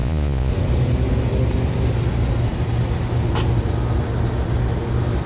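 2020 Nissan Altima S's four-cylinder engine idling with the hood open: a steady low hum, with a single light click about three seconds in.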